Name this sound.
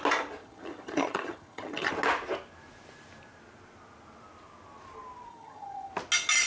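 metal attachments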